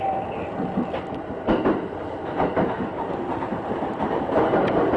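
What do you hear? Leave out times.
E217 series electric train running, heard from inside the leading car: steady running noise with irregular clickety-clack as the wheels pass over rail joints and pointwork.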